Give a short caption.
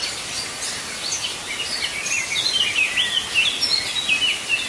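Small birds chirping.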